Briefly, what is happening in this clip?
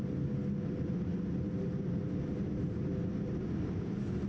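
Cabin noise of a Boeing 787-8 taxiing, with its Rolls-Royce Trent 1000 engines at low taxi power: a steady low rumble with a few humming tones that drift slightly in pitch as the thrust changes.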